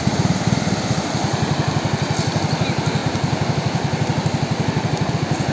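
A small engine idling nearby, a steady fast low throb, over the wash of surf.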